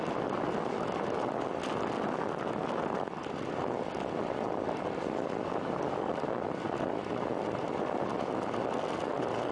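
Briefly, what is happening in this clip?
Steady rush of wind over a camera microphone mounted on a bicycle's stem during a fast road descent.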